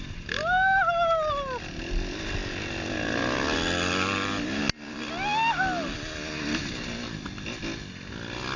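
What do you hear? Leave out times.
Off-road dirt bike engine under load on a steep uphill trail climb, its revs rising and falling as the rider works up the slope.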